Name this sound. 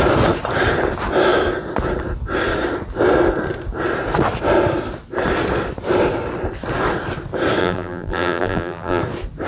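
breathing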